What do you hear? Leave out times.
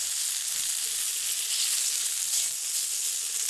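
Food sizzling as it fries: a steady hiss with small pops and clicks scattered through it.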